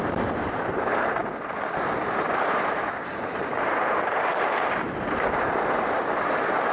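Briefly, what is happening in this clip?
Rushing noise of skiing down a groomed slope: skis scraping over hard-packed snow, with wind on the camera's microphone.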